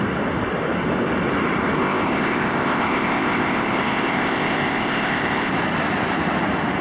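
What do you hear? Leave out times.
Ocean surf washing up a sandy beach and around rocks, a steady rush of breaking foam that swells louder a couple of times as bigger waves come in.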